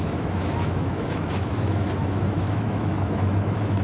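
A steady low hum under a rumbling noise.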